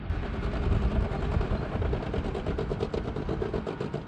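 M1 Abrams tank running, a loud mechanical sound with a rapid, even clatter; it swells up over the first second.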